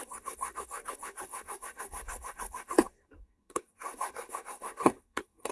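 Rapid back-and-forth filing of an eyeglass temple arm to thin it so it fits the hinge slot, about eight scraping strokes a second. The filing stops with a sharp click about two and a half seconds in, starts again, and a second click and a few short strokes come near the end.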